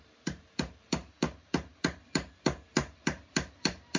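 End of a wooden block striking a 3D-printed plastic puzzle piece on a wooden board, about three knocks a second in a steady rhythm. It is knocking the square pins of the printed parts into their square holes to join the pieces.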